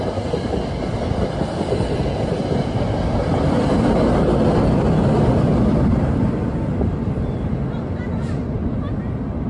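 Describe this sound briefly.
An NJ Transit commuter train sounds a short loud horn blast as it approaches.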